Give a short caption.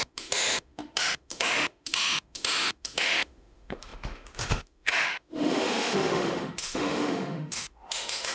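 Small magnetic balls clicking and snapping together as they are handled and pressed into rows.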